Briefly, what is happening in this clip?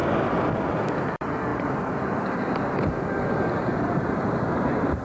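Road and engine noise heard inside a moving car, a steady rumble and rush.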